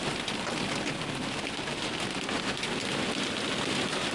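Heavy rain and hail pelting a vehicle's roof and windshield, heard from inside the cabin: a dense, steady rush with many sharp ticks of stones striking.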